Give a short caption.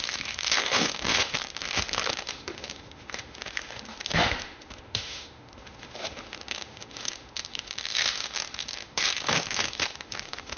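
Clear plastic wrapper of a Yu-Gi-Oh! trading-card pack being torn open and crumpled by hand.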